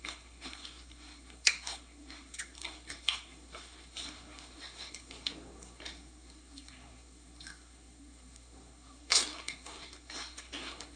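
Chewing and crunching of tortilla chips, with wet mouth clicks between crunches and one louder crunchy bite about nine seconds in.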